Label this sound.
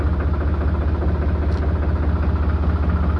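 tractor engine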